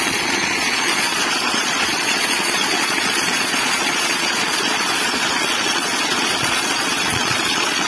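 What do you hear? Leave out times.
Water gushing from a borewell's bent outlet pipe and splashing onto the ground.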